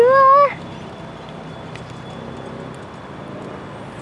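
A horse whinnying once, a loud wavering call that climbs in pitch and breaks off less than a second in.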